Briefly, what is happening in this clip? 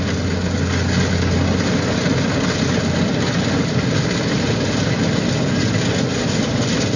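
Kubota DC-70 rice combine harvester running under load as it cuts and threshes rice, its diesel engine and threshing machinery making a loud, steady mechanical drone.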